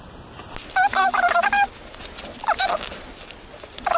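A bird's rapid warbling calls in two bouts, a longer one about a second in and a short one near the three-second mark, after a single sharp click.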